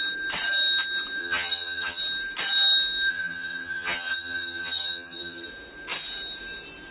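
Hanging brass temple bell rung by its rope-tied clapper: about ten strikes, seven in quick succession and then three more spaced out, each ringing on with a clear, sustained tone.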